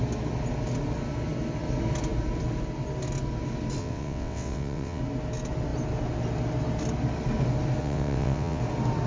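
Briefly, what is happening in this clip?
White 145 tractor's diesel engine running steadily while driving, heard from inside the cab, with a steady whine over its low drone.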